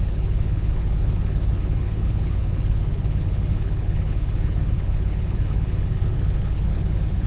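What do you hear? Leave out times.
Toyota FJ Cruiser's 4.0-litre V6 just started and running at a steady idle.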